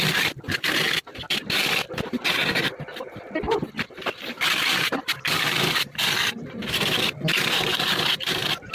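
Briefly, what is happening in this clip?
Thin steel umbrella-rib wire tips rubbed on sandpaper to sharpen them into spear points: quick gritty back-and-forth scraping strokes, broken by brief pauses.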